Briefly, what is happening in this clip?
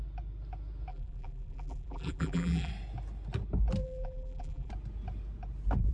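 The Acura TLX Type S's hazard-light flasher ticking steadily and evenly.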